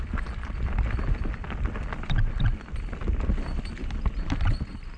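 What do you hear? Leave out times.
Mountain bike riding down a dirt forest singletrack: tyres rolling over dirt and roots, with many sharp knocks and rattles from the bike over bumps and a low rumble of wind on the camera microphone.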